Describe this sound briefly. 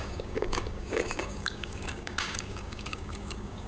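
Biting and chewing pieces of a baked clay pot, close to a lapel microphone: irregular sharp crunches and crackles that keep coming throughout.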